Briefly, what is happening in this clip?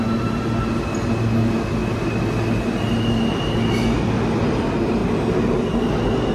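New York City subway train moving through the station.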